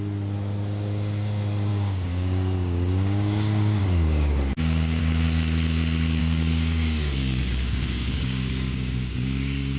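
Polaris RZR side-by-side's engine under throttle, its note held at a steady pitch and then dipping and climbing back several times as the throttle is lifted and reapplied. There is a sharp click about four and a half seconds in, and the engine sound cuts off abruptly near the end.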